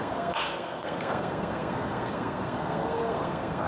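Baseball bat striking a pitched ball: a single sharp crack about half a second in, the contact that puts the ball in play as a grounder to third base.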